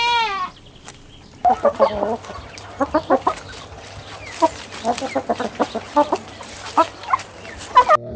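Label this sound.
farm animals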